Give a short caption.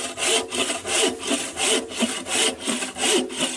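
A 36-inch bow saw cutting through a dry, very hard ironwood log, with steady, even back-and-forth rasping strokes of the blade in the wood.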